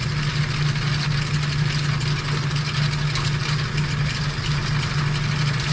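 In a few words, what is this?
tractor and baler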